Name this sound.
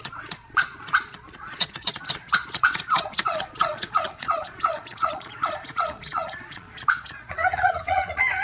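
guineafowl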